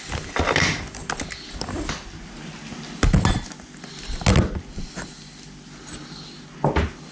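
A few separate knocks and thumps, about four, spread over a quiet room background.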